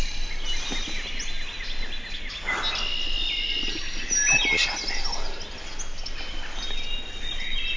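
Several songbirds singing at once in woodland, overlapping short whistled phrases, with a few brief rustles and one sharp click about four and a half seconds in.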